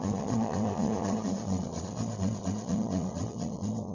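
Food being grated by hand on a stainless steel box grater: repeated scraping strokes, about four a second.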